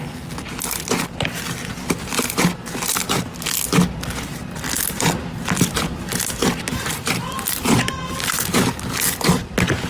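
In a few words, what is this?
slime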